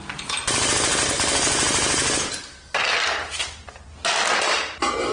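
A rapid, even clicking rattle for about two seconds, starting about half a second in, then several short bouts of scraping and clatter.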